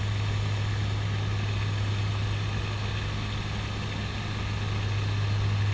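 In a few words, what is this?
turboprop aircraft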